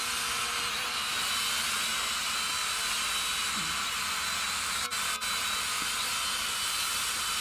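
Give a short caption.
Small quadcopter drone flying, its propellers giving a steady high-pitched buzzing whine with faint wavering tones.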